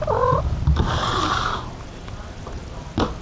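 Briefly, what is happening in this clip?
Audio from a pet camera worn on a cat's collar.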